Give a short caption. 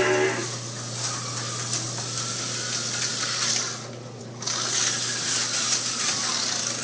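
HO slot cars running on the track.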